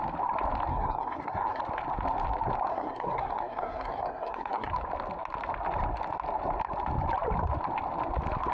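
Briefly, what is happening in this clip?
Water gurgling and sloshing close to the microphone, with uneven low rumbles.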